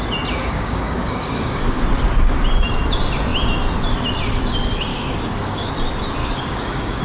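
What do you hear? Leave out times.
Outdoor ambience of many small birds chirping over a steady hiss.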